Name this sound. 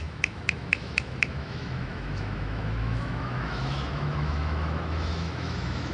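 clicks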